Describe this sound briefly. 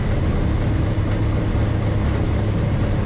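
Class 33 diesel locomotive's Sulzer eight-cylinder engine running steadily, heard from inside the cab.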